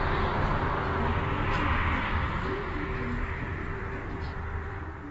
rodershausen, motorbike and car
At the main street that ist leading through the village. A motorbike and a car passing by.
Rodershausen, Motorrad und Auto
Auf der Hauptstraße, die durch das Dorf führt. Ein Motorrad und ein Auto fahren vorbei.
Rodershausen, motocyles
Sur la rue principale qui traverse le village. Une moto et une voiture qui passent.